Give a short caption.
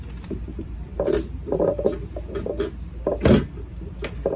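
A run of short knocks and clatters.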